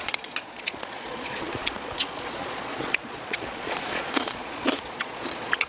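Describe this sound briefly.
Close-up eating sounds.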